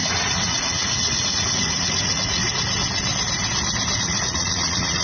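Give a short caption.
1000 W handheld fiber laser welder running a seam on thin stainless steel.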